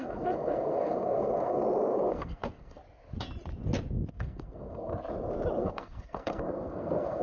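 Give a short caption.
Skateboard wheels rolling on smooth asphalt, broken by sharp pops and clacks of the board on ollies and landings.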